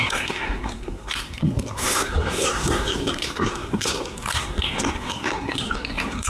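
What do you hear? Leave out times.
People eating tteokbokki and fried chicken with chopsticks: close chewing and mouth noises with scattered small clicks, and a few louder slurps.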